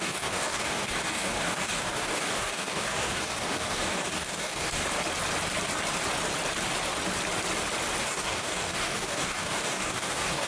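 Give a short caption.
Steady rain falling: an even hiss with a fine patter of individual drops, unchanging throughout.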